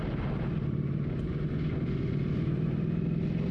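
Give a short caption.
Motorcycle engine running under way at a steady loudness, its pitch rising and falling several times with the throttle.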